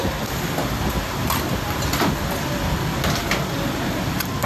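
Busy roadside ambience: a steady traffic rumble and hum, with about half a dozen sharp clicks or knocks scattered through it.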